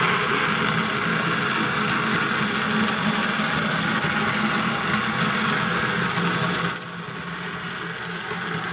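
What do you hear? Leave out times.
Märklin 37000 H0 model of a DB class 212 diesel locomotive running along the track, a steady mechanical running sound.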